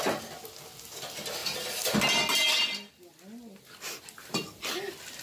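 Metal pans and utensils clattering and scraping at a stove where a bánh xèo crêpe is frying. The loudest, ringing clatter comes a little after one and a half seconds in.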